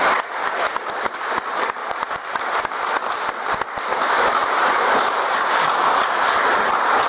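Audience applauding: many hands clapping in a dense patter that grows louder about halfway through.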